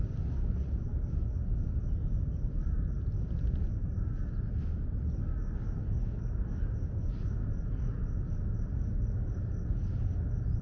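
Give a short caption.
Outdoor ambience: a steady low rumble with a continuous high, pulsing trill throughout.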